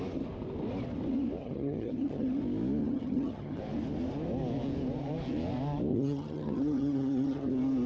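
Dirt bike engine revving, the pitch rising and falling quickly over and over, then sweeping up sharply and holding a steady high rev through the second half.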